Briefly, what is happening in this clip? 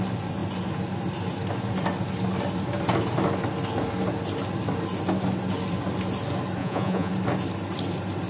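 Electric wet grinder running steadily, grinding soaked rice and dried red chillies: a continuous hum with scattered light clicks.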